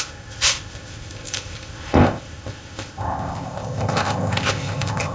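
Painter's tape being pulled and torn off the roll in short rasps while masking plastic sheeting down, with one sharp knock a little over two seconds in. A steady low hum starts about three seconds in.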